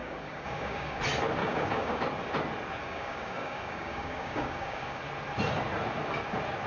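Triple-expansion rotative beam steam engine running, heard at its condenser air pump and cold-water circulating pump: a steady mechanical clatter with a few heavier knocks at uneven intervals. A thin high-pitched whine sets in about half a second in.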